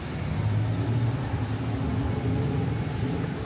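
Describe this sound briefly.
Steady road traffic on a busy city street, with vehicle engines running and passing close by in a continuous low rumble that swells and eases.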